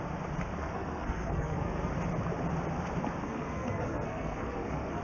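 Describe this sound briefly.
Steady rushing and splashing water from a swimmer's front-crawl strokes, heard from close above the pool surface.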